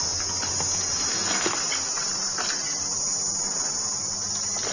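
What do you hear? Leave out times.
Cicadas singing in a steady, high chorus, with a few faint crackles now and then.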